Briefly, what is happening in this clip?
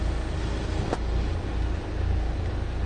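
Fiat Barchetta roadster's engine running.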